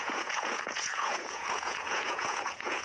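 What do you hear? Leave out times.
Crunchy buckwheat-coated shaved ice being bitten and chewed in big mouthfuls, close to a lapel microphone: a dense, continuous run of crackling crunches.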